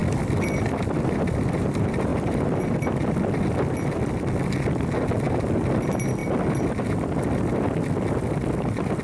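Steady rush of wind and road noise on the microphone of a camera riding on a road bicycle, with faint small clicks and rattles scattered through it.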